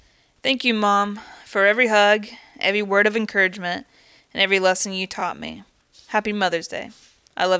Speech > Solo speech
Mother's Day Thank You – Calm and Reassuring
A calm and loving Mother's Day message, full of gratitude and emotion. Great for sentimental videos, tributes, or personal notes. Script: "Thank you, Mom. For every hug, every word of encouragement, and every lesson you taught me. Happy Mother’s Day. I love you so much."
CelebrateMom, HeartfeltMessage, MothersDay, ThankYouMom, VoiceOver